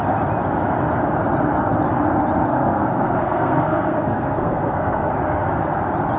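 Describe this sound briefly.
Steady rushing outdoor background noise, with faint high bird calls a few times.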